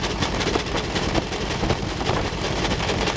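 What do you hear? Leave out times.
1960 Cooper T53 Lowline single-seater's engine running at low revs as the car rolls slowly.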